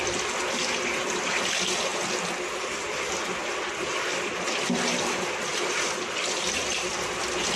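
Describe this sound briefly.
Water spraying from a pull-down kitchen faucet into a stainless steel sink as a cloth is rinsed and squeezed under it, with a few light knocks.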